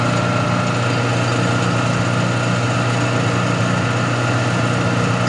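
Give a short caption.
Metal lathe running steadily, its motor and headstock giving a constant low hum.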